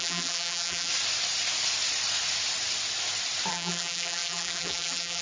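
Chopped onion sizzling in hot oil, a steady frying hiss that eases off slightly as the onion starts to fry.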